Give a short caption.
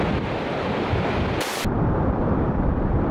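Wind buffeting the camera microphone: loud, steady rumbling noise.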